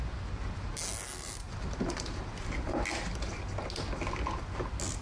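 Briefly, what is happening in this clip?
Hands handling wires and plastic connectors in an ATV wiring harness: scattered rustles and small clicks.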